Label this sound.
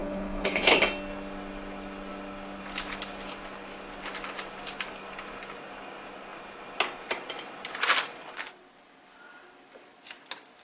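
spoon and dishes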